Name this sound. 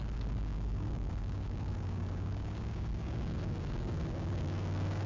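truck engine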